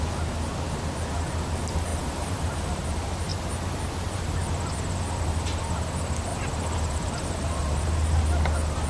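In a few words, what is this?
ambience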